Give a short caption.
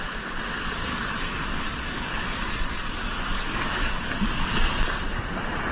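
Rushing whitewater of a river rapid heard from a kayak, with water splashing over the boat and wind rumbling on the microphone. Several louder splashes come through.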